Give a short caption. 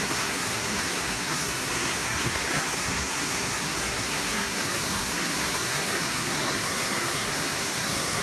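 Mountain river running fast over rocks in whitewater rapids: a steady, loud rush of water.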